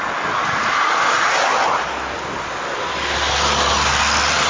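Jet engine noise from a twin-engine Airbus A320-family airliner on final approach, heard from the ground as it flies away, mixed with gusty wind on the microphone. The noise swells to a peak about one and a half seconds in, drops off suddenly, then builds again with a low rumble near the end.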